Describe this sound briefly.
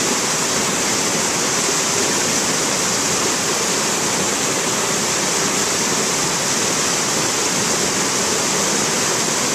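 A rocky stream rushing over boulders and small cascades.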